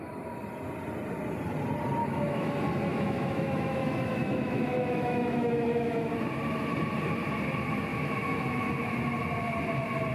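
JR Central 315 series electric train pulling in and slowing: its motor whine falls steadily in pitch in several tones over the rumble of the wheels, growing louder as the cars run past.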